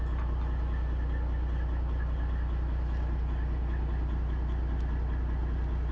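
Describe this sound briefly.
Semi truck's diesel engine idling close by, a loud, steady low drone.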